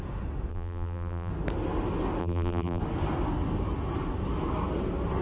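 Jet engines of a Japan Airlines Boeing 737 on final approach, a steady rushing drone that grows louder from about one and a half seconds in as the airliner nears.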